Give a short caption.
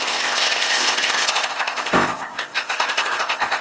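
Several hand-crank winches on a portable boat lift being cranked together, their ratchets making a fast, dense clatter of clicks as the boat is raised.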